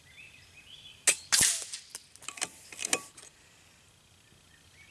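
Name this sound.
air rifle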